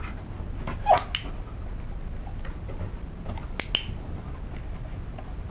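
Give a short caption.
Belgian Shepherd dog panting steadily.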